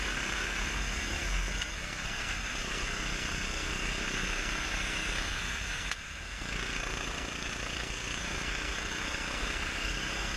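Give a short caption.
Onboard sound of a 390cc four-stroke kart engine running hard at speed, with wind rush over the kart.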